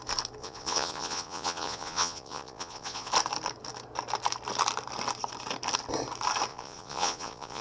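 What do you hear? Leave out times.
Crinkling and crackling of a foil trading-card pack wrapper being handled and opened, irregular and continuous, over a low steady hum.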